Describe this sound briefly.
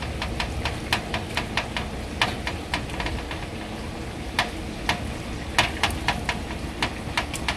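Light, irregular clicks and taps of basting: a silicone brush dipping into a stainless steel saucepan and dabbing barbecue sauce onto chicken wings on a wire rack, over a faint steady low hum.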